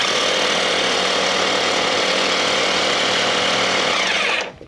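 Hammer drill boring an anchor bolt hole into a concrete floor slab, running loud and steady, then winding down and stopping near the end.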